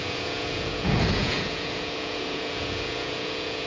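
Industrial plastics-processing machinery running with a steady, droning hum, and a brief loud burst of noise about a second in.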